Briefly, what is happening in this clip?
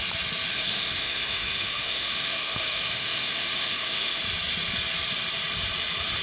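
Steam hissing steadily from GWR Modified Hall 4-6-0 steam locomotive 6960 Raveningham Hall standing with its train, an even high hiss throughout.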